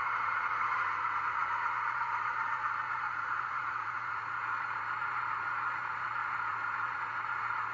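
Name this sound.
model locomotive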